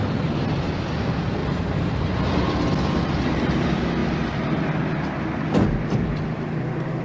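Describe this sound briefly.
Police car siren winding up and holding a steady tone.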